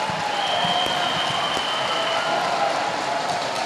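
Audience applauding, fainter than the speech on either side, with a few voices from the crowd under the clapping.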